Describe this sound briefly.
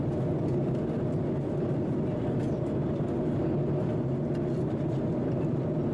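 Airbus A330-300 cabin noise at cruise altitude: a steady, loud, low drone of airflow and engine noise, with a few faint clicks.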